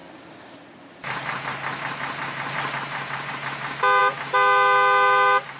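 Truck engine running with a steady low hum, and a truck horn sounded twice about three and a half seconds in: a short toot, then a longer blast of about a second.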